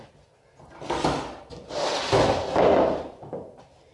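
A large MDF sheet being slid and turned across a workbench: two scraping, rubbing passes of board against the bench, the second longer and louder.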